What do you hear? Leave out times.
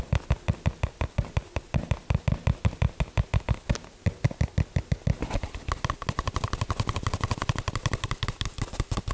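Tapping.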